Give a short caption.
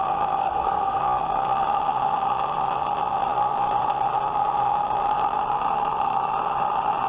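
A man's sustained fry scream built on light falsetto: a steady, raspy, buzzing distorted voice held on one note, a timbre likened to a dentist's saliva ejector.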